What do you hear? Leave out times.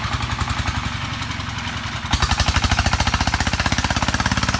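Single-cylinder diesel engine of a công nông farm vehicle running with a rapid, even beat of firing strokes.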